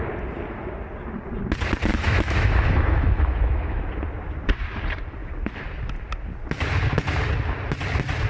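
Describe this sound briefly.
Daylight aerial fireworks shells bursting.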